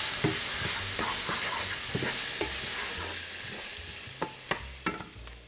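Chopped scallions sizzling in olive oil and butter in a skillet while a wooden spatula stirs them, scraping and tapping against the pan several times. The sizzle thins out toward the end.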